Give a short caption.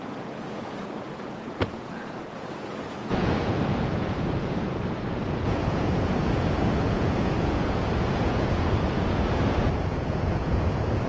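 Rushing water of a rocky creek and river rapids.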